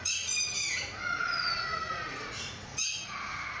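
A bird calling loudly from a tree: a string of harsh, pitched calls one after another, some held for about a second and sliding down in pitch.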